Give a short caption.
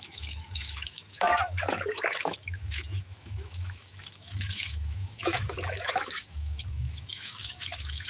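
Water poured from a metal bowl over a small dog's coat, splashing and dripping off onto the chair and grass in repeated, irregular pours.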